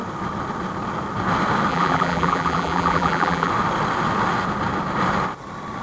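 Motor scooter on the move: a steady engine hum mixed with wind and road noise, dropping noticeably quieter near the end.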